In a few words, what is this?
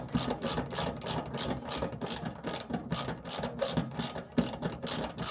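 ratchet wrench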